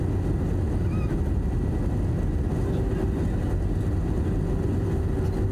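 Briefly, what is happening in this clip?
Airliner jet engines at takeoff thrust, heard from inside the cabin.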